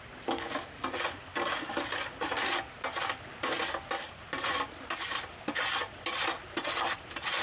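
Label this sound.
stirring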